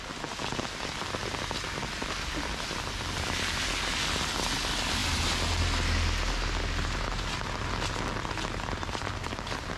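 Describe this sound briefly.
Steady rain pattering on an umbrella overhead, a dense run of fine drop ticks over an even hiss.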